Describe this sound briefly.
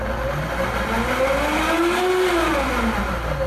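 Countertop blender motor running at a low, steady hum.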